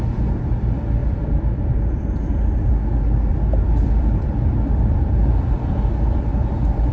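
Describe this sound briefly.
Car driving, a steady low rumble of engine and road noise.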